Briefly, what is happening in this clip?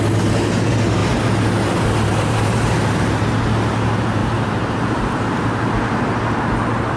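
Road traffic.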